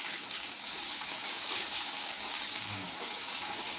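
Chopped scallions sizzling in hot fat in a pan, a steady hiss, while a metal spoon stirs them.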